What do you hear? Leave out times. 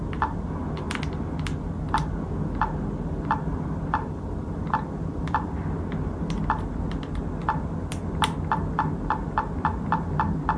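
Small plastic button clicks from a Cisco Flip Ultra camcorder's control pad.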